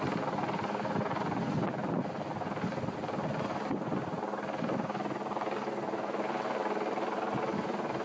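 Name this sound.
helicopter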